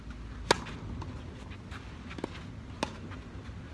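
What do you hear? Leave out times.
Tennis ball struck back and forth by rackets in a doubles rally.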